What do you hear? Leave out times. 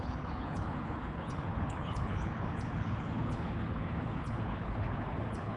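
Outdoor ambience.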